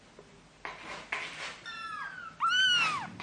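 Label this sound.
kitten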